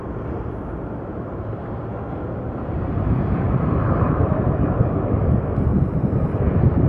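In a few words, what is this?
jet airliner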